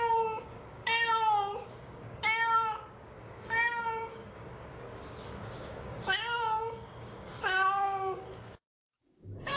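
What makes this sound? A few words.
cat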